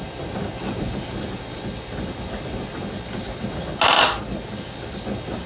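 A metal spoon scooping wet coconut coir from a plastic tub, mostly soft, with one short sharp clink about three and a half seconds in.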